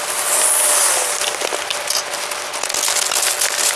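Everbilt house wrap rustling and crinkling as the sheet is unrolled and pressed against the wall, with a dense run of sharp crackles starting near three seconds in.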